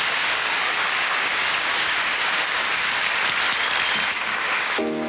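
Studio audience applauding steadily. About five seconds in, the applause drops away and a jazz trio's clarinet and piano start playing.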